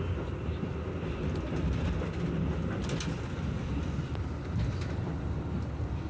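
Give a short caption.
Steady low rumble of a Nanki limited express train running, heard inside the passenger car.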